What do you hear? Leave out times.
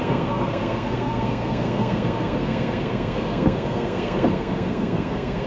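Freight train of covered hopper and tank cars rolling past: a steady rumble of steel wheels on rail that slowly eases.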